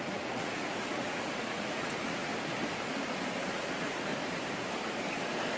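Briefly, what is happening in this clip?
Steady rushing of flowing river water, an even hiss with no breaks or separate sounds.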